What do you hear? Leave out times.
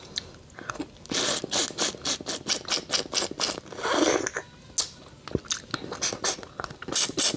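Close-up sucking and slurping as lobster meat is drawn out of an opened claw shell, with runs of quick wet clicks and crackles.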